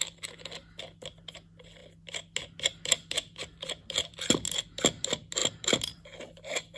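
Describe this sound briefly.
Small metal-on-metal clicks and scrapes as a steel washer and nut are worked by hand onto the threaded stud of a machine levelling foot, coming in quick irregular runs.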